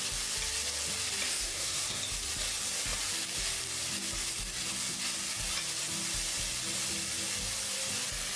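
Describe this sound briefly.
Chopped onions and green chillies sizzling steadily in hot oil in a stainless-steel kadai while a steel spoon stirs and scrapes the pan, as the onions are browned.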